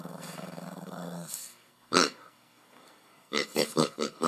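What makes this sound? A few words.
dog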